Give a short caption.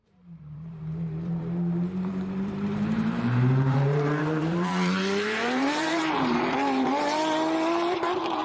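Lamborghini Aventador V12 engines revving hard, in three clips cut together. In the first and last clips the revs climb in long rising sweeps.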